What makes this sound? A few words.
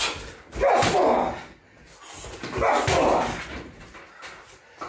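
heavy bag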